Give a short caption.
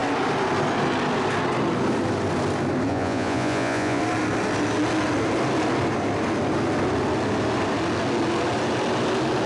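Several dirt late model race cars' V8 engines running hard together on a dirt oval, the engine notes rising and falling as the cars race past.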